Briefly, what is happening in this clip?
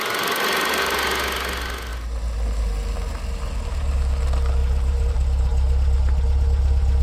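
A vehicle engine running with a steady low rumble.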